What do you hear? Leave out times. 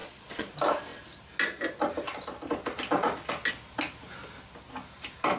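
Metal bolts and hardware clinking and knocking as a bolt is picked up and fitted through a freshly drilled hole in a wooden stair tread.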